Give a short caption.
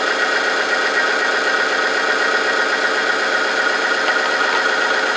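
Oil-film strength test machine running: its electric motor turns a ring against a lubricated steel sample with a steady, high whining grind.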